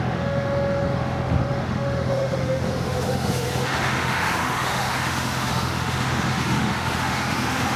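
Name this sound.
warning siren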